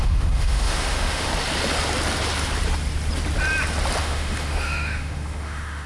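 Wind rumbling on the microphone over gentle surf on a sandy beach, with a bird calling in three short bursts in the second half; the sound fades out near the end.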